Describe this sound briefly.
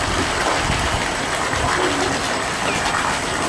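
Steady rush of pool water, with an adult fur seal calling several times open-mouthed at a younger seal on its rock, complaining at the intruder.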